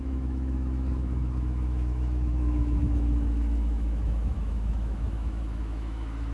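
C8 Corvette's 6.2-litre V8 running at low revs as the car creeps out of a garage bay, a steady low engine note.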